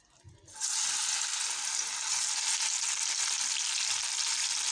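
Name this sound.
frying food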